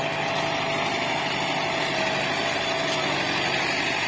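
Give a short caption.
Kubota MU5501 tractor's 55 hp diesel engine running steadily under load while pulling a mounted reversible plough through soil. The engine note holds a constant pitch.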